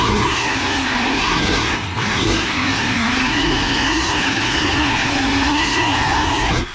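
Cinelog35 cinewhoop FPV drone's motors and propellers whining, the pitch rising and falling with the throttle and dipping briefly just under two seconds in. Near the end the sound breaks up and cuts off suddenly as the drone crashes.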